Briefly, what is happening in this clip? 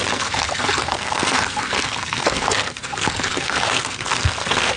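A bucket-moulded block of gritty red dirt crumbled by hand and dipped into a tub of water: crunchy crumbling, with a steady pouring and trickling of grains and chunks splashing into the water.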